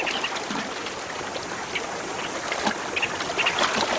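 Shallow river water splashing and trickling as a hippopotamus mother and her newborn calf move in it, with scattered short high chirps over the water noise.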